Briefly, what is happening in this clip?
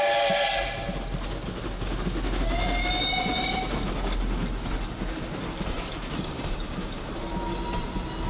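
Steam locomotive whistle blowing.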